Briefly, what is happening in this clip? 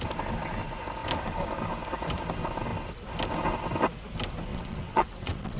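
Thunderstorm wind rumbling low and steady on the microphone, with about six sharp taps scattered through it.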